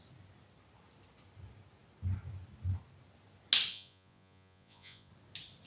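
Table knife handling spread from a glass jar and working it onto bread on a wooden cutting board: a few dull knocks, then one sharp click about four seconds in, the loudest sound, and a few lighter clicks after it.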